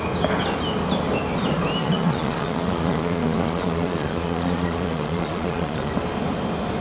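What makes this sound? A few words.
bird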